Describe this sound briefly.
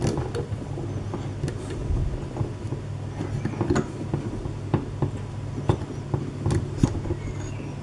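Hands fumbling with a rubber band on a small engine's steel-rod frame and glass test-tube cylinder: irregular light clicks and knocks.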